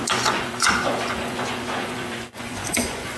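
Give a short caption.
Scattered sharp metallic clicks and taps of small motor parts and hand tools being handled at a bench vise.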